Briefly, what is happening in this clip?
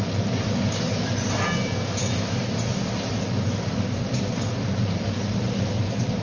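Spatula scraping and clinking irregularly against a metal kadai as onion, potato and tomato are stirred, over a steady low hum.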